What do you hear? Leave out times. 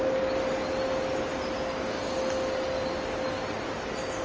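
Outdoor ambience: a steady rushing noise with a few faint high bird chirps, over a constant mid-pitched hum.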